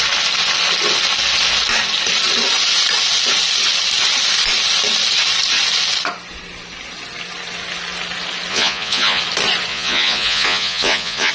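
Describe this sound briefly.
Chopped onion and aromatics frying in a nonstick wok with a spatula scraping.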